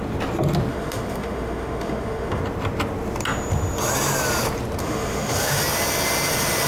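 Cordless drill driving a wood screw into treated lumber. A short run comes about three and a half seconds in, then a longer steady run from about five and a half seconds in that winds up and holds. A few light clicks and knocks come before it.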